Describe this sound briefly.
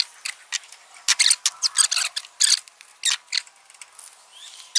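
Irregular light clicks, rustles and scrapes of a paper card and a hand tool being worked against a small engine's exposed flywheel and ignition coil. The engine is not running.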